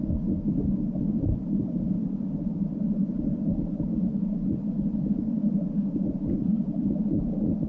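Muffled underwater sound of a river picked up by a submerged camera: a steady, low rush of flowing water with no sharp sounds.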